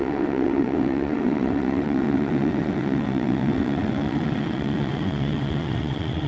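Cologne Stadtbahn light-rail train running into an underground station, a loud steady rumble of wheels on rails echoing off the tunnel walls. Near the end a thin high whine comes in as the train slows to stop at the platform.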